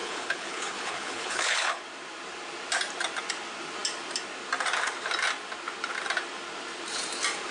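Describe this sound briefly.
Metal scraping, knocking and clinking in short clusters as a long-handled tool works inside a small folding solid-fuel camp stove, with the steady noise of an exhaust fan underneath.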